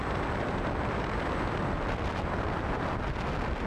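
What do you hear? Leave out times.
Steady rush of wind buffeting the onboard GoPro's microphone on a HobbyKing SkyEye electric FPV plane in flight, mixed with the plane's motor and propeller running, with a faint high whine held throughout.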